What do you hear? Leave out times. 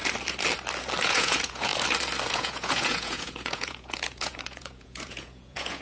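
Plastic chip packets crinkling as they are handled and torn open, with chips tipped out.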